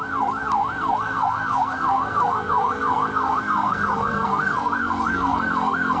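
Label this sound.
siren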